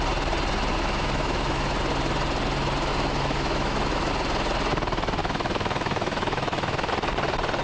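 Helicopter running steadily, heard from aboard the filming helicopter: a constant loud drone with a low hum, changing slightly about four and a half seconds in.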